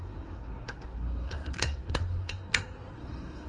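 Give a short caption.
Haenel 49a spring-piston air rifle firing with a sharp crack.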